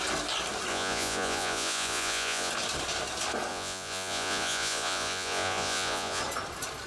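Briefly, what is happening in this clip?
Concrete, blocks and roofing cracking and clattering down in a continuous crackle of small impacts as a Doosan tracked excavator's bucket breaks into a house, over the steady rumble of the excavator's engine.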